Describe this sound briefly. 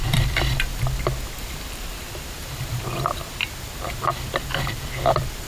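Scuba diver's breathing heard underwater.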